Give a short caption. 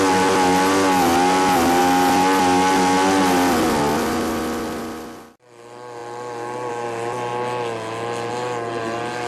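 A vintage 1926–27 mahogany speedboat's engine running under way, heard from on board with water and wind rush.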